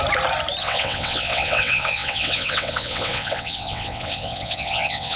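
Water trickling and splashing in a shallow bird bath as small finches bathe in it, over constant chirps and short nasal call notes from a flock of aviary finches, zebra finches among them.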